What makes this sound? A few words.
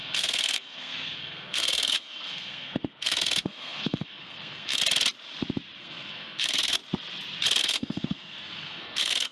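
machine gun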